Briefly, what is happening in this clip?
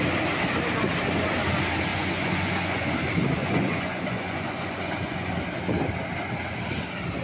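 Kubota combine harvester running under load while cutting dry corn.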